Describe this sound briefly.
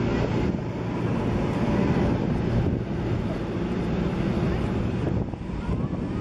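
Steady low rushing noise, the mix of an inflatable bouncy obstacle course's electric air blower and wind buffeting the microphone.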